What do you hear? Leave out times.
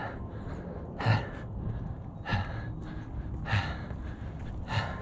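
A person breathing hard and out of breath from exertion.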